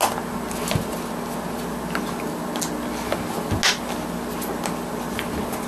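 Sharp clicks and ticks from handling a David Clark Model 310 earmuff cup as a new ear cushion is worked onto its rim, with two louder snaps about half a second and three and a half seconds in and smaller ticks between.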